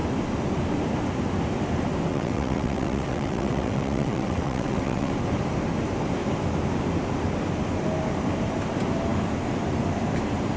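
Interior running noise of a Class 350 Siemens Desiro electric multiple unit: a steady low rumble of the train in motion. A faint, slowly rising whine comes in about seven and a half seconds in, with a few small ticks near the end.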